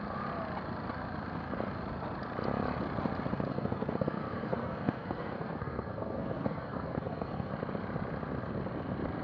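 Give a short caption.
Trials motorcycle engine running as the bike rides down a rocky trail, heard from on board, the level swelling and easing with the ride.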